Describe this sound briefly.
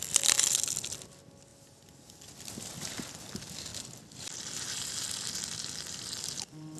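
Sardine and tomato curry sizzling in a hot wok over a wood fire.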